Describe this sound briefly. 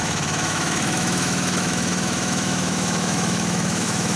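Karakat all-terrain vehicle's engine running at steady revs, driving through its CVT.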